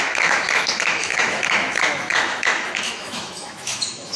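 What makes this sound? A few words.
clapping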